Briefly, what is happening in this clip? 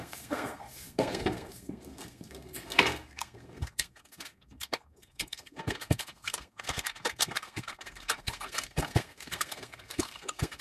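Blue plastic shrink wrap being peeled and pulled off an electric-bicycle battery pack by gloved hands: irregular crackling and rustling of the plastic with scattered sharp clicks.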